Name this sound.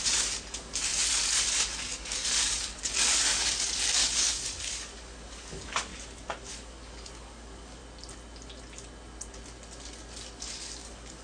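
plastic glove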